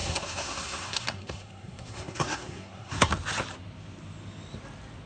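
Rustling of a plastic takeout bag, followed by a few knocks and clatters of takeout containers being handled, about two and three seconds in.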